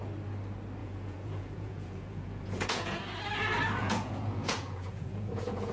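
Steady low hum of a train carriage. About two and a half seconds in, a carriage door's latch clicks, the door squeaks briefly, and two sharp knocks follow as it opens and shuts.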